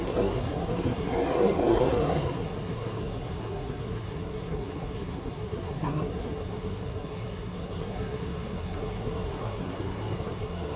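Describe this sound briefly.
VIRM double-deck electric train running on the track, heard from the driver's cab as a steady low rumble.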